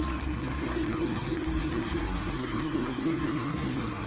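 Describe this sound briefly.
Steady cabin noise inside an Airbus A220-100: the even hum of its Pratt & Whitney PW1500G geared turbofan engines and air noise, with a constant low drone and a few faint rattles.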